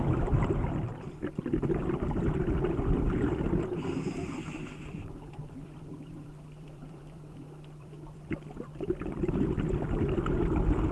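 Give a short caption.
Scuba regulator breathing heard underwater.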